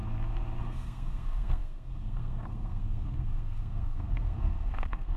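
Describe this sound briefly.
FIAT 124 Spider Abarth's 1.4-litre turbocharged four-cylinder engine, its pitch rising and falling as it pulls through the revs and eases off.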